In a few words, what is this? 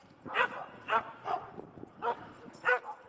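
dog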